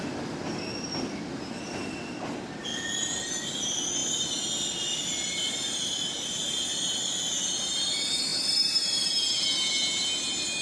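JR Freight EH200 electric locomotive moving over the station tracks with a low rumble, then its wheels squealing: several high, wavering squeal tones start about two and a half seconds in and carry on until the sound cuts off abruptly near the end.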